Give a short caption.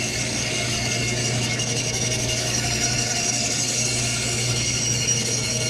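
Bandsaw with a 1/4-inch blade running steadily as a wood blank is fed slowly through it on a tight curve.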